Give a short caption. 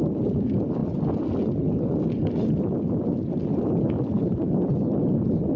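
Wind buffeting the phone's microphone while riding along the street: a loud, steady low rumble.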